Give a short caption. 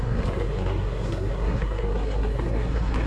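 Small motorbike engine running steadily while riding a bumpy dirt trail, with frequent knocks and rattles as the bike bounces over the rough ground.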